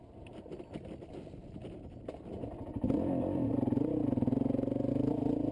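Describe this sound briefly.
Honda CRF450X four-stroke single-cylinder dirt bike engine running under the rider, muffled.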